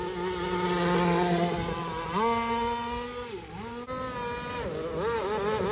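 Gasoline RC speedboat's two-stroke engine running at high revs with a high, buzzing whine. Its pitch steps up partway through, dips twice briefly near the middle, wavers, then holds steady.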